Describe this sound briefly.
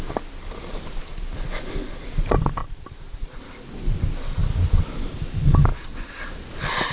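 Insects droning on one steady high note, with footsteps and handling knocks as someone walks over a pine-needle forest floor.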